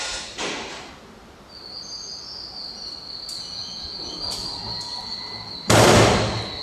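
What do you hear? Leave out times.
Spiral snack-and-drinks vending machine dispensing.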